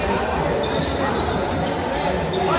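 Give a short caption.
Sound of an indoor futsal game in a gym hall: players and spectators shouting, with the thuds of the ball being kicked and bouncing on the court.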